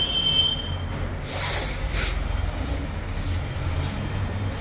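Low rumble of a handheld phone being carried through rooms, with a brief high squeak in the first second and a short hiss about two seconds in.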